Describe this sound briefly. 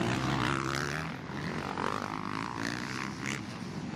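Motocross dirt bike engines revving hard and falling back again and again, several bikes on the track at once, including a 450 four-stroke.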